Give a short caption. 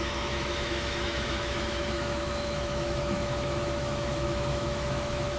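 Electric shop-tool motor running steadily: a constant hum at an even level with no cutting or bites into wood.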